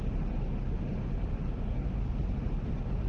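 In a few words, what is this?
traffic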